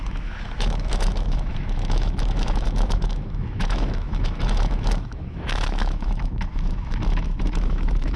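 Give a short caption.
Mountain bike descending a dirt trail, heard from a camera riding on it: a steady low rumble of wind and tyres on dirt, broken by frequent sharp knocks and rattles as the bike hits bumps and roots.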